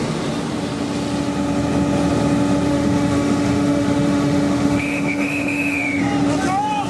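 Fire engine's pump running steadily with hose jets spraying water: a continuous engine drone under a steady hiss of spray.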